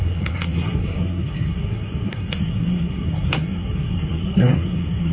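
A few small, sharp plastic clicks and taps as a mini power bank's built-in USB-C plug is worked into the charging port of a SMOK pod vape device, the sharpest click about three seconds in.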